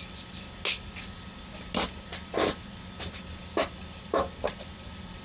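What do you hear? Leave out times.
Scattered light clicks and taps of hand tools, pliers among them, being picked up and handled on a workbench.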